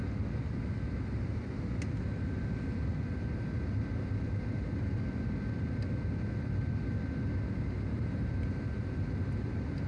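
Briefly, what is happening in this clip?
Steady rush of engine and airflow noise inside the cabin of a Boeing 737-700 on final approach with flaps extended, its CFM56-7B engines running at approach power, with a steady high whine over the low rumble.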